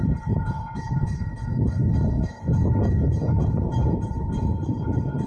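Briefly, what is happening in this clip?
Railroad grade-crossing warning bell ringing steadily, with a low rumble under it for much of the time.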